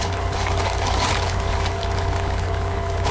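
Steady electrical hum and hiss from a webcam microphone, with a few faint rustles of fabric being handled.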